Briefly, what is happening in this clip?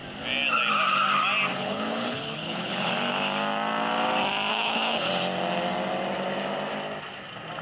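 Two Subaru Imprezas launching off a drag strip start line.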